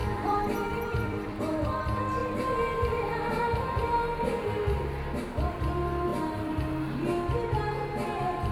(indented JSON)
{
  "title": "Yuren Rd., Beitou Dist. - Community party",
  "date": "2013-09-30 19:23:00",
  "description": "Community party, Intersection, Traffic Noise, Sony PCM D50 + Soundman OKM II",
  "latitude": "25.13",
  "longitude": "121.50",
  "altitude": "11",
  "timezone": "Asia/Taipei"
}